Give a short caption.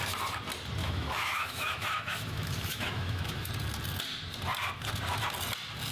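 Plastic display bezel of an MSI GE72VR laptop being pried off by hand: continuous crackling and clicking as the bezel's plastic catches let go and its adhesive tape strip pulls away from the screen, with rubbing and handling noise against the table.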